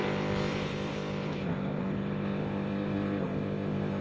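A motor engine running steadily at close range, a low, even hum that does not change in pitch, starting abruptly.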